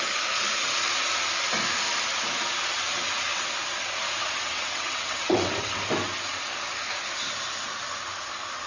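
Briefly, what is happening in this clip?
Raw chicken pieces frying in hot oil and garlic in a stainless steel pot: a steady sizzle throughout.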